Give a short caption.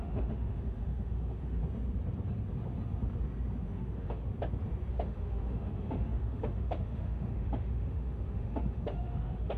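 ICF passenger coach running along the track: a steady low rumble.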